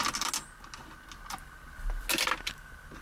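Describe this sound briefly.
Small metal screws clinking and rattling as they are handled and set down.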